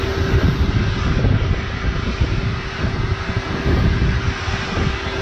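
Shop vacuum running steadily with a constant drone, its nozzle being drawn over a dog's coat.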